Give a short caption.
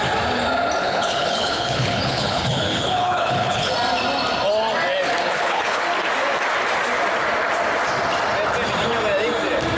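Live sound of an indoor basketball game: a basketball bouncing on a hardwood court with players' voices, in a large echoing sports hall.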